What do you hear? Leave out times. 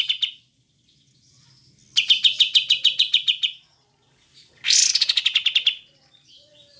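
Kapas tembak bulbul singing.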